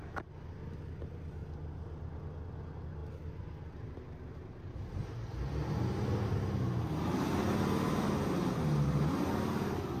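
Iveco truck's diesel engine idling steadily, then revved from about halfway through, growing louder with its pitch rising and falling for a few seconds before easing back toward idle.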